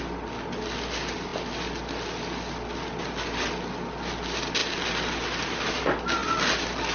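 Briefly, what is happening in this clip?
White wrapping paper rustling and crinkling as a gift is unwrapped.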